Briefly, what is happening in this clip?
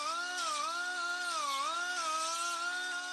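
A rasping abrasive rub.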